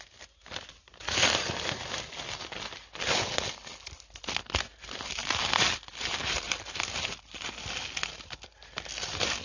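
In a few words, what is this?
ice scraper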